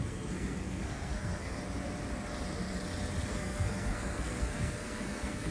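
Steady low rumble on a cruise ship's open deck: wind on the microphone mixed with the ship's own running noise, with a faint steady hum underneath.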